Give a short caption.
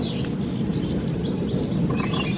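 Wild birds chirping and singing in short scattered phrases.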